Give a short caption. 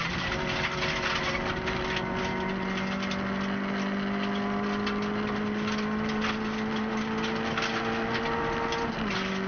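Rally car's engine heard from inside the cabin, driven hard on a gravel stage.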